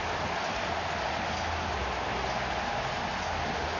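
Steady noise of a large stadium crowd cheering, the home crowd's reaction to a sack of the visiting quarterback.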